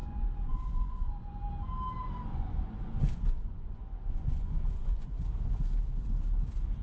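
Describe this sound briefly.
Steady low road and drive rumble inside the cabin of a Nissan Note e-POWER AUTECH Crossover 4WD in town traffic.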